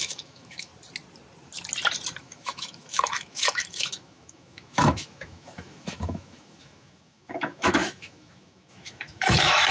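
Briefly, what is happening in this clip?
Wet yarn being lowered and pressed down into a stainless-steel pot of alum mordant water: intermittent splashing, dripping and squishing.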